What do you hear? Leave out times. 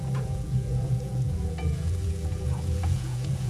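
Chopped onions sizzling in a hot frying pan, with a wooden spatula stirring and scraping them around the pan in short strokes.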